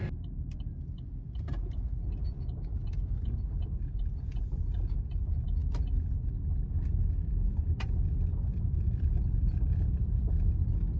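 A steady pitched machine hum cuts off abruptly less than half a second in. A car then drives on a gravel road: a low rumble of engine and tyres with scattered light ticks.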